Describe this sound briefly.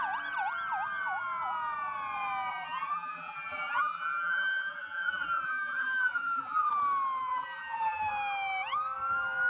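Several fire-truck, fire-police and ambulance sirens wailing and yelping at once as the emergency vehicles pass, with one siren falling slowly in pitch throughout.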